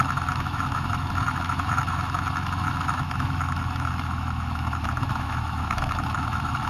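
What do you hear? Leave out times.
Car engine and tyre noise heard from inside the cabin while driving, steady throughout.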